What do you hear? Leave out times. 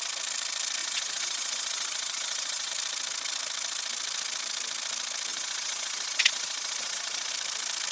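Wilesco toy steam engine running, fired by burning hand sanitizer.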